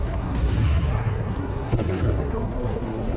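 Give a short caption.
Rapid machine-gun fire in one long continuous burst.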